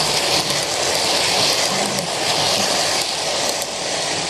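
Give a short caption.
OO gauge model trains running on the track: a steady rolling rush of wheels on the rails.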